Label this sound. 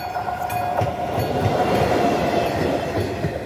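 crossing bell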